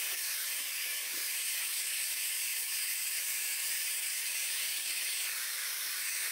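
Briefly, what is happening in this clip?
Dyson Supersonic hairdryer blowing air through a round brush.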